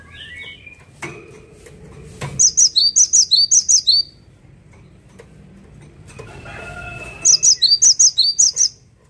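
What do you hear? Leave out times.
Cinereous tit singing.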